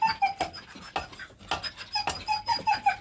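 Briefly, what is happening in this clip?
Bouts of short, high, falling animal calls, a few notes at a time, with sharp clicks and knocks throughout.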